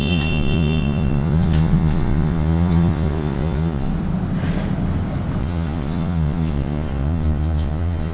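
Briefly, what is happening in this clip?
Steady low engine rumble, like a running vehicle or passing road traffic.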